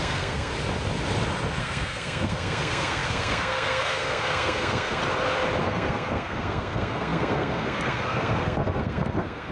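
Jet engines of an arriving Boeing 787 airliner, heard as a steady, broad rush with a faint steady whine through the middle, mixed with strong wind buffeting the microphone.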